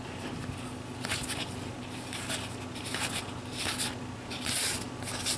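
Dragon Ball GT trading cards handled in the hands and slid over one another: a string of short, soft rustles and flicks, the loudest about four and a half seconds in.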